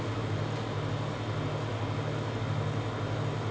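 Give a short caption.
Refrigeration unit of a rolled-ice-cream cold plate humming steadily with a fast even pulse.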